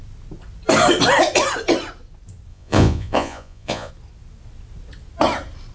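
A woman coughing: a rapid run of coughs about half a second in, then single coughs spaced out over the following seconds.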